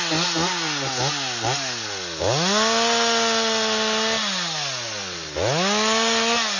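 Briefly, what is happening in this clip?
Two-stroke chainsaw cutting through branches and brush, revved again and again to a high steady whine and let fall back toward idle between cuts, with bursts of quick throttle blips.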